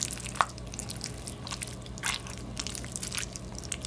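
A spoon stirring and mixing rice with snow crab and sesame oil in a bowl, close up: wet, sticky squishing with small scattered clicks, one sharper click about half a second in.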